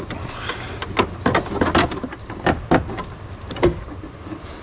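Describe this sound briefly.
Plastic interior trim pieces and clips of a car's dash being pried off and handled: irregular clicks, snaps and knocks.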